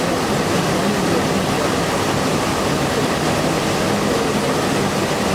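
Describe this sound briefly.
Loud, steady rush of river water pouring over falls, an unbroken wash of noise.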